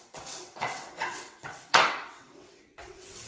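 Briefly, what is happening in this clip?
A few sharp knocks and clatters.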